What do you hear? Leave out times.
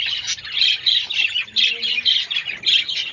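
Several budgerigars in a cage calling without pause: a dense stream of short, high chirps and chatter.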